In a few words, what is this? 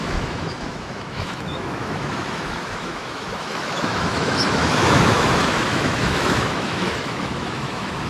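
ocean waves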